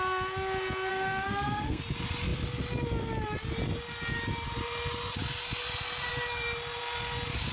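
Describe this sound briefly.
Compact trim router running and cutting a groove around the edge of a hardwood cutting board. Its high motor whine sags and recovers again and again as the bit loads up in the wood, over a constant rough cutting noise.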